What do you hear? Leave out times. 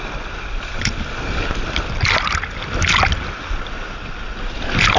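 Water sloshing and splashing around a kiteboard and rider, with sharp slaps of water now and then.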